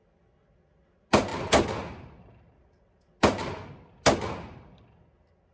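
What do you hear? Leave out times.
Semi-automatic pistol firing at an indoor range: about two dozen shots at an uneven pace, some single and some in quick pairs.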